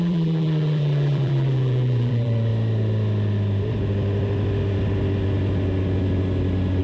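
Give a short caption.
Engine of a track-day vehicle heard on board while lapping a circuit. The revs climb.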